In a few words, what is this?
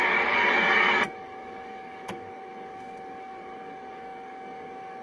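radio receiver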